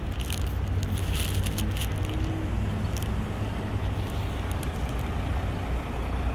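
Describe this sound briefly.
City street traffic: a steady low rumble of cars and buses on the road alongside.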